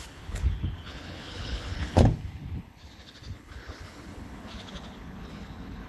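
Handling and footstep noise with a low rumble, and a single sharp thump about one and a half seconds in as the truck's cab door shuts.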